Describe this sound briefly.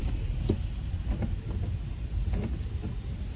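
Heavy rain striking a car's windshield and roof, heard from inside the cabin as many scattered sharp taps over a steady low rumble of tyres on the wet freeway.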